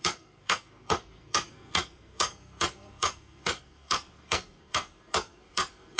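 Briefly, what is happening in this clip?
Hand hammer forging a red-hot blade of leaf-spring steel on a steel post anvil.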